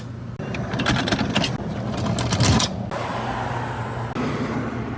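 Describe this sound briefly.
Keys jangling and metal clicks and clanks as the lock and steel doors of a car wash pay station are worked open and its cash box is pulled out.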